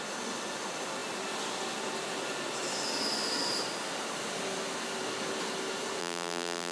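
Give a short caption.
Steady din of industrial machines running in a factory hall.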